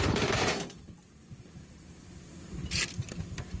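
Clattering and clicking of a scrap circuit board being handled against a plastic storage bin for about the first second, then quiet apart from a short rustle about three seconds in.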